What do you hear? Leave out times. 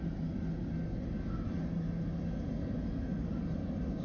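Freight train of open-top hopper cars rolling steadily through a grade crossing: continuous rumble of steel wheels on the rails with a steady low hum.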